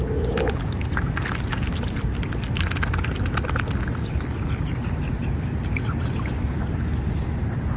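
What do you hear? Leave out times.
Mute swans feeding at the water's surface, their bills dabbling and dripping, giving many scattered short wet clicks and splashes over a steady low rumble.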